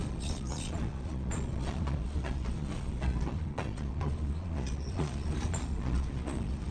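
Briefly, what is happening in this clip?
Empty steel gondola cars of a freight train rolling past: a steady low rumble with repeated clicks and clanks from the wheels over the rail joints, and a few brief high squeaks.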